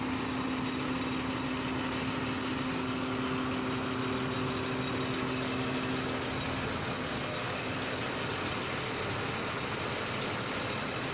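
Zoomlion truck crane's diesel engine running steadily at idle, with a steady hum over it that stops about six and a half seconds in.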